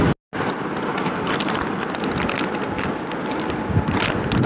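Loud street traffic noise that cuts off abruptly a moment in. Then quieter close handling noise of a sweet and its paper sweet-shop packaging: soft rustling with scattered light clicks and crackles.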